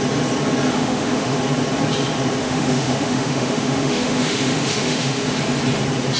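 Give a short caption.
Mazak Super Turbo X44 CNC laser cutter running.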